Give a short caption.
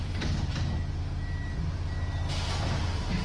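Diesel engine of a Plaxton President double-deck bus heard from inside, running at low revs.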